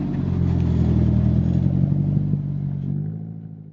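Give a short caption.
Nissan 240SX's engine and exhaust as the car drives past and away.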